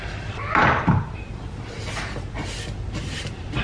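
A single sharp knock about a second in, then a few faint scrapes of a spatula and spoon against a steel mixing bowl as thick chocolate-nut paste is scraped down.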